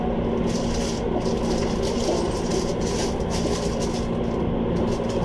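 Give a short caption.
Inside a Sanyo Electric Railway train car standing at a station platform: a steady low hum with a constant even drone and faint background murmur.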